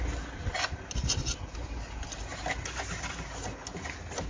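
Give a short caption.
Irregular light clicks and taps of hand tools (a screwdriver and a Torx-bit ratchet) working at the fuel filter housing lid, over a low wind rumble on the microphone.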